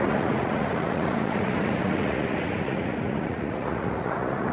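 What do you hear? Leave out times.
Small waves breaking and washing up a shelly beach, with wind on the microphone. A faint steady low hum runs underneath, breaking off now and then.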